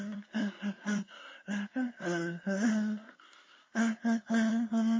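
A person's voice humming in short, choppy syllables on a fairly steady pitch, with breathy hisses between them.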